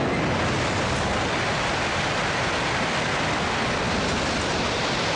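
E5 and E3 series Shinkansen, coupled together, passing through the station at high speed: a loud, steady rush of wheel and air noise. The sound rings back off the station's enclosing roof and walls.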